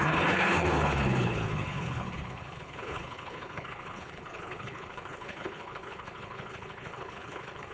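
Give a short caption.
Land Rover Discovery 200Tdi turbo-diesel engine pulling off-road, first as a heavy low rumble heard from inside the cab.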